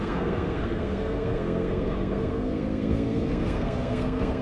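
KTM 250 Duke's single-cylinder engine running under way as the bike accelerates, its pitch climbing slowly and evenly.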